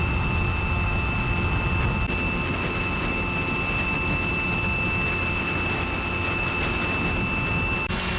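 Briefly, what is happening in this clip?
Skywalker FPV plane's brushless electric motor and propeller whining steadily in flight, heard from the onboard camera with wind rush over it; the pitch shifts in small steps a few times as the throttle changes.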